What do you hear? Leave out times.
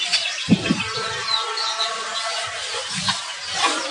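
Outdoor animal sounds: many short, high chirps throughout, typical of birds calling, with scattered low bumps.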